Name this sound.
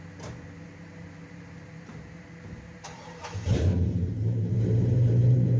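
car exhaust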